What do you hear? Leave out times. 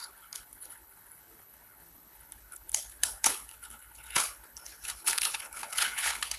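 Unboxing handling sounds: a cardboard box and a clear plastic blister tray being handled, with scattered sharp clicks.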